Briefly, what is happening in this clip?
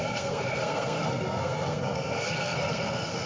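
Steady roar of a portable gas camping stove burning under a wok, with stir-fried shrimp and peppers sizzling as a spatula stirs them.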